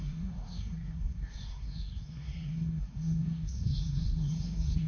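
Outdoor ambience: scattered bird chirps in the background over a steady low hum.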